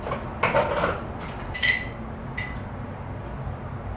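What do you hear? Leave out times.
Dishes and utensils being handled on a kitchen counter.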